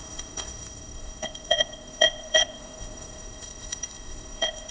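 Metal detector sweeping over a deeply buried target and giving short beeps: four in quick succession about one and a half seconds in, then two more near the end. The response is patchy, not a solid signal at this depth.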